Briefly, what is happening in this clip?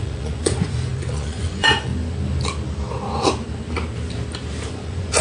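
A person eating cake, chewing with the mouth close to the microphone, with a few sharp clicks from a metal fork and a plastic cup, over a steady low hum.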